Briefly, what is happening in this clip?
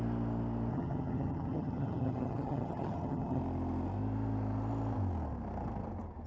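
A 2002 Polaris Sportsman 700 ATV engine running steadily under load while plowing snow.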